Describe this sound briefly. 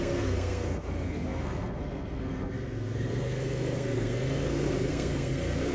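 Yamaha Tenere 700's parallel-twin engine running under way, its pitch rising and falling with the throttle.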